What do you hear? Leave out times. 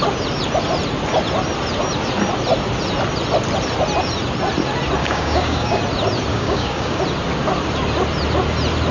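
Chickens clucking faintly, with many thin high chirps throughout.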